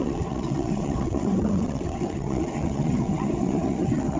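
Inside the cabin of a Southwest Airlines Boeing 737 taxiing: steady jet engine noise at low taxi thrust, a low rumble with a thin high whine over it.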